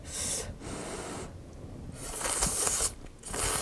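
Udon noodles being slurped in several long, airy draws with short pauses between them.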